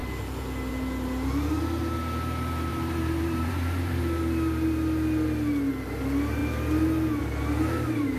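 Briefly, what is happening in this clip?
Truck engine revving up and down several times.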